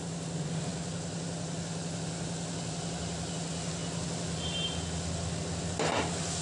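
Water with tea leaves boiling in a steel saucepan on a gas burner, a faint bubbling hiss over a steady low hum. About five and a half seconds in there is one sharp metallic clank with a short ring as the pan is lifted off the burner.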